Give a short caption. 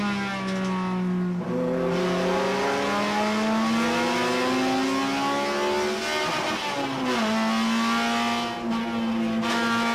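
Honda Civic EG6's B16A four-cylinder VTEC engine at racing pace, heard from inside the cabin.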